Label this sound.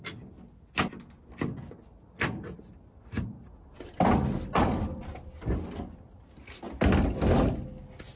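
handling objects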